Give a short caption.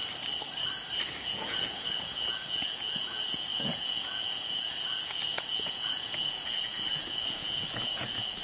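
Night insect chorus of crickets and katydids: a steady high trill over a pulsing mid-high band, with a lower chirp repeating evenly throughout.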